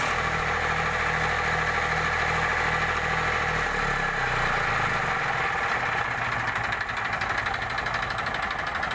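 Massey Ferguson 5245 DI tractor's diesel engine running steadily with its repaired alternator fitted, at the stage where the alternator is run up and checked. Its low, even beat changes about three and a half seconds in.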